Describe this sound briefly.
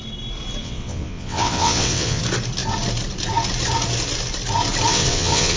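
Household sewing machine stitching through fabric in two spells.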